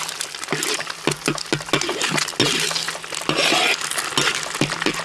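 Metal spatula knocking and scraping against a wok while stir-frying a tomato-and-egg mixture: sharp, uneven clinks, about two or three a second.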